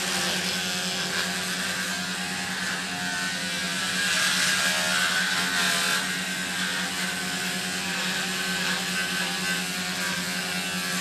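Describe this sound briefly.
Electric dog hair clipper running with a steady buzzing hum as it shears the long fur on a dog's leg.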